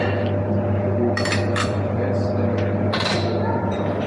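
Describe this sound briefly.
Serving utensils clinking against stainless chafing dishes and a china plate, a dozen or so short sharp clinks, over a steady hum and background voices.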